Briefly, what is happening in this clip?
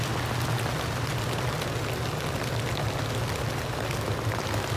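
Rain pattering on leaves and the forest floor: a steady hiss dotted with many small, irregular drop ticks, over a faint low steady hum.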